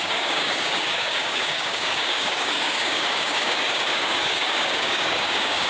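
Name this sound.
rain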